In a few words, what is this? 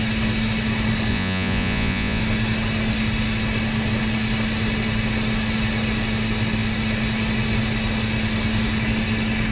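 torch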